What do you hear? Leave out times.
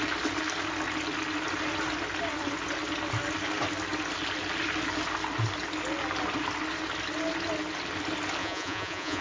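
Chicken wings deep-frying in hot oil in a pan: a steady sizzling and bubbling.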